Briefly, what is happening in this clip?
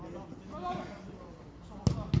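A football being kicked and struck on artificial turf.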